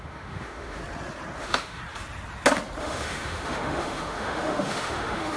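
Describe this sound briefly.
Skateboard wheels rolling on concrete, with several sharp clacks of the board popping and landing.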